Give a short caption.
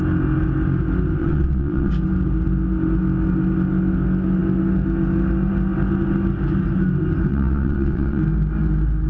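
Race car engine heard from inside the cockpit while racing, running hard throughout, its pitch stepping up and down as the car accelerates, shifts and slows for corners.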